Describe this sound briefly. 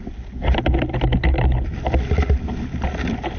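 Muffled underwater rumble and swishing of water against a waterproof camera housing as a diver swims with a speargun and brushes through water weeds, with irregular knocks and rustles.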